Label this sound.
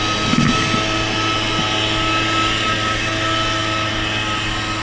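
motor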